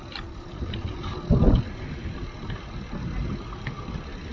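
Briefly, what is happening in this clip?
Bicycle rolling over brick paving, picked up by a bike-mounted action camera: a steady rolling rumble and rattle, with irregular low surges of wind buffeting the microphone.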